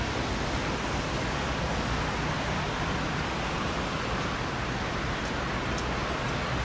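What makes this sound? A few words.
city ambience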